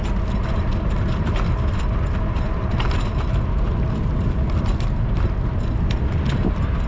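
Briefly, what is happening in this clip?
Riding noise picked up by a bicycle-mounted camera. After a quieter start with a thin high tone.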